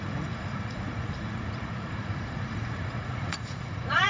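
A 4-wood (fairway wood) striking a golf ball from the fairway: one sharp, crisp click near the end, over a faint steady outdoor background.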